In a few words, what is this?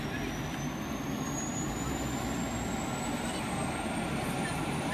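siren, helicopter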